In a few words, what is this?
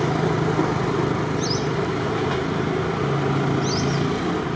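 diesel locomotive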